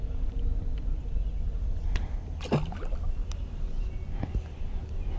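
Handling sounds in a small fishing boat: a few light clicks and knocks of rod, line and jig over a low steady rumble. A brief swooping sound that falls and rises again comes about three seconds in.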